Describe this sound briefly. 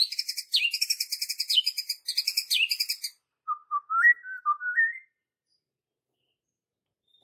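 White-rumped shama singing in phrases of rapid, sharp, high trills and chatter mixed with lower whistled warbles.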